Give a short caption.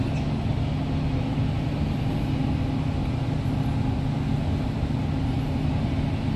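Steady low hum of a yacht's onboard machinery, with a few fixed low pitches that hold level and do not change.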